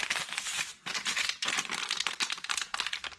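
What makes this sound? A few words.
packet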